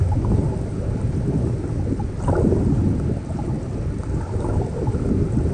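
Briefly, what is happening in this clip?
Water sloshing and gurgling against a GoPro in its waterproof housing during a swim in the sea, heard as a loud, gusty, muffled low rumble.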